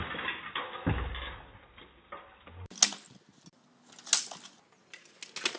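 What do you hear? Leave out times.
Training swords and spears striking wooden kite shields and armour in sparring: sharp knocks and clanks in bursts, alternating with quarter-speed slow-motion replays in which the same hits sound deep and drawn out.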